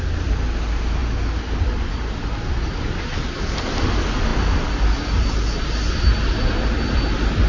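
Road traffic on a wet city street: a steady low rumble and the hiss of tyres on the wet road, with a faint high whine for a few seconds midway.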